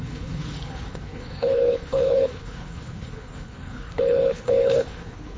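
Mobile phone ringback tone heard over speakerphone: a steady low tone in double rings, each pair repeating about every two and a half seconds, as the outgoing call waits to be answered.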